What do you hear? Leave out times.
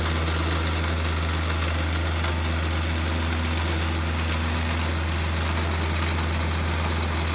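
Petrol plate compactor running at a steady speed with a constant low hum, its vibrating plate tamping down a sand base.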